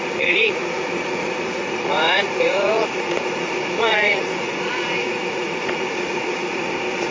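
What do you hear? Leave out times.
Steady mechanical drone holding a fixed low tone.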